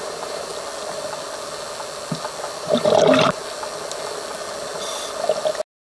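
Underwater recording: a steady hiss and hum, with one loud burst of a scuba diver's exhaled regulator bubbles about three seconds in that stops abruptly. The sound drops out to silence near the end.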